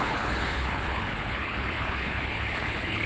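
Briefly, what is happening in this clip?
Sinar Jaya intercity coach passing close by.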